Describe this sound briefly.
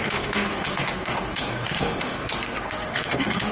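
Computer keyboard typing.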